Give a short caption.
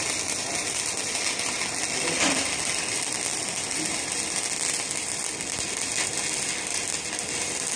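Electric arc welding.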